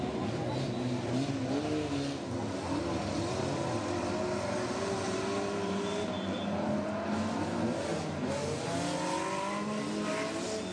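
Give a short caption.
Several small hatchback race cars' engines revving hard at once on a dirt track, their overlapping engine notes rising and falling in pitch as they accelerate and lift off.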